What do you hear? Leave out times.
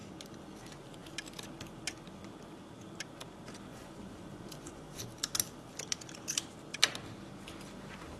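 Scattered sharp clicks and scrapes of a steel pocket-knife tool prying a circuit board out of a snap-fit plastic housing.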